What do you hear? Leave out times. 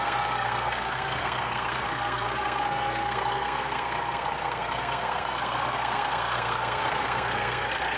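Semi truck's turbocharged diesel engine idling steadily, heard up close in the open engine bay, with a steady whine over the low engine pulse.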